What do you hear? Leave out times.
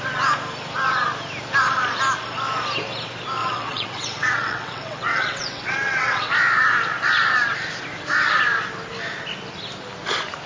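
A flock of crows cawing.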